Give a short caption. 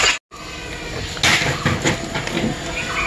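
Mutton pieces being mixed by hand with spice powders in a cooking vessel: rustling, with clicks against the vessel.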